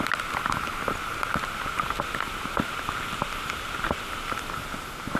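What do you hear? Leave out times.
Heavy rain shower: a steady hiss of rain with many irregular drops ticking sharply close by.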